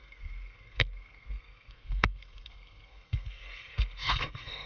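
Low, uneven rumble of a competition 4WD's engine idling, heard from on board. Two sharp knocks a little over a second apart, and a rustling hiss near the end.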